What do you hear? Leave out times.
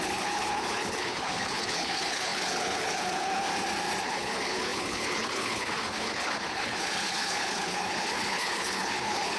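Go-kart engine running at speed, its pitch rising and falling gently as the kart goes through the corners.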